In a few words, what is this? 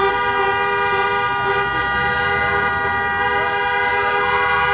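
car horn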